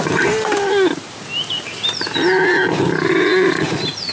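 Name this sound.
leopard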